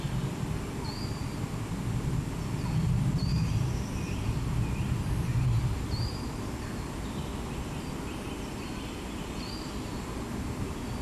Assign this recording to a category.
Soundscapes > Nature